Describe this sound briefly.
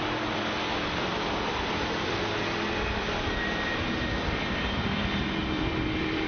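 Mercruiser 5.0 MPI V8 sterndrive of a Four Winns V258 cruiser running at planing speed.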